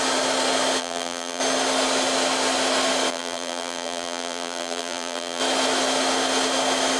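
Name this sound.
CNC mill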